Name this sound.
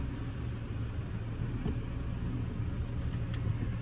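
vehicle engine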